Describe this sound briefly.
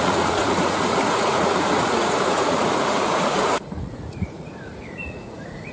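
Shallow river running over rocks in small rapids.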